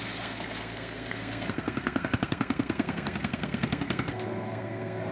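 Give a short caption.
A mini excavator's diesel engine running steadily, switching abruptly to stretches of a vibratory rammer pounding rapidly as it compacts trench fill.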